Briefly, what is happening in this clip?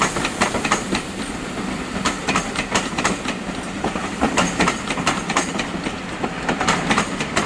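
Steam locomotive working hard.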